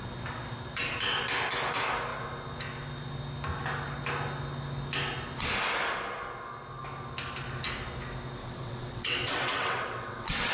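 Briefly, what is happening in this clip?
A hammer tapping a transfer punch on steel to mark a hole.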